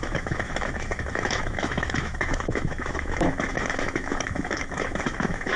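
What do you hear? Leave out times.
Underwater sound picked up through a camera housing on the seabed.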